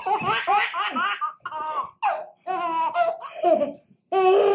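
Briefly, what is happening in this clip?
Baby laughing in a string of bouts with short breaks between them, starting a moment in.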